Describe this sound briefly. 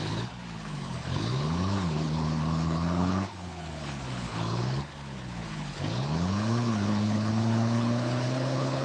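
A soft-top 4x4 SUV's engine revving up and down again and again as the vehicle churns forward through deep mud.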